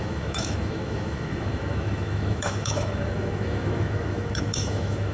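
A small metal spoon clinking against the dishes as meat filling is scooped and pressed into boiled potatoes: five short, light clinks, one about half a second in, then two close pairs near the middle and near the end, over a faint steady room hum.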